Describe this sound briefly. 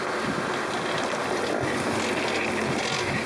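Chairlift ride: a steady hiss of the moving lift with a few mechanical knocks and creaks.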